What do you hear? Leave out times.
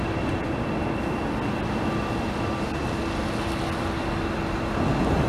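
Chicago Transit Authority 'L' trains running over the steel elevated Loop structure: a steady rumble of wheels on the rails with a low steady tone.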